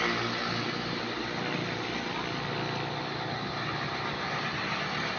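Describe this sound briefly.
Road traffic: motor vehicle engines running steadily.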